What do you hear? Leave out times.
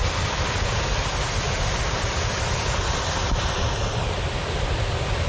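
Waterfall pouring into its plunge pool: a steady rushing of falling water.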